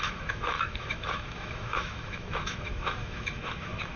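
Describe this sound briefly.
Chewing a mouthful of raw sesame seeds mixed with peanuts and sunflower kernels: a steady run of small, irregular crunches and clicks.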